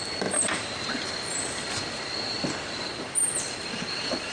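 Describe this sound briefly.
Woodland ambience: a steady high insect drone with a few short bird chirps. A few light clicks come from handling a metal can.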